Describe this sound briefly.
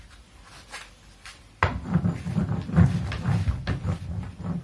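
A homemade drawing machine made from junk: a few light handling clicks.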